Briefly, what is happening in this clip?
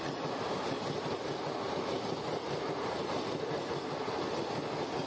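A WAP7 electric locomotive and its long train of ICF passenger coaches passing close by at speed: a loud, steady rush of steel wheels running on the rails.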